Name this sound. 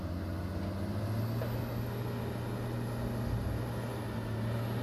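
dump truck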